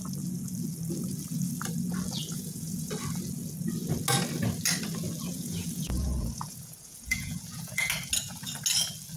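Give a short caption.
Chicken broth boiling hard in a metal pan, bubbling steadily and faintly.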